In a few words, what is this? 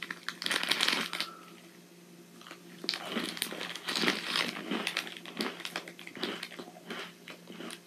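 cookie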